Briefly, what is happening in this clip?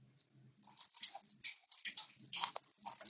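Irregular tapping and clicking of a computer keyboard and mouse, dozens of short clicks at an uneven pace.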